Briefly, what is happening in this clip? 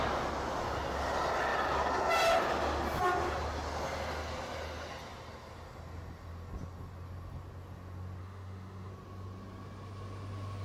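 SNCF BB 26000 electric locomotive hauling an intermodal freight train of container and tank-container wagons past at speed.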